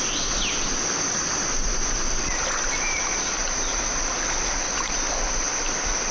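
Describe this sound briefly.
Steady high-pitched chorus of cicadas.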